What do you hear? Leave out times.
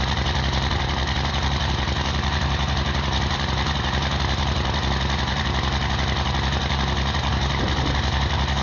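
First-generation Dodge Ram's Cummins 5.9-litre inline-six turbodiesel idling steadily at a slow, cold idle of about 400 rpm, still cold after starting at −7 °F without a block heater.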